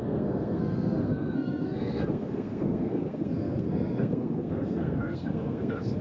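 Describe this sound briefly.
Steady wind buffeting the microphone outdoors, a dense low rumble.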